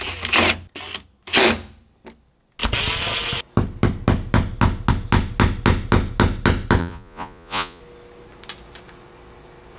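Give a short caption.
A series of hard knocks and thunks.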